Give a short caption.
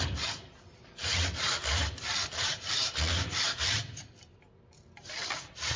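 Japanese pull saw cutting through a thin strip of wood held in a miter box.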